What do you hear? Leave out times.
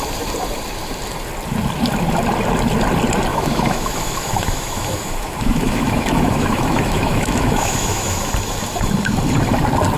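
A scuba diver's regulator breathing underwater, heard through an action camera's waterproof housing over a steady muffled water rush.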